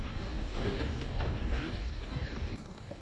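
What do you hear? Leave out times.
Mountain bike riding over a leaf-covered, rocky trail: tyres crunching through dry leaves and rolling over stones, with frequent clattering knocks from the bike over the bumps.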